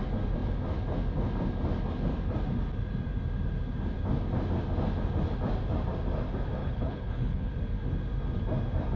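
Steady electric rail-vehicle noise at a level crossing: a constant low rumble with light clatter and a few steady whining tones, heard through the front cab of a stopped tram.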